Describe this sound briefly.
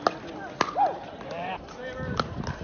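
Paddles striking a hard plastic pickleball in a fast rally: a string of sharp, hollow pops at uneven gaps.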